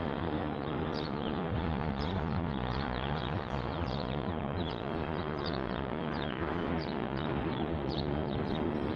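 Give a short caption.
Diesel locomotives of a coal train approaching on the mainline, their engines and the rumble of the train growing steadily louder.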